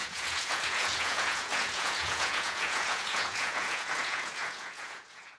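Audience applauding, with many hands clapping in a dense, even wash that fades and cuts off near the end.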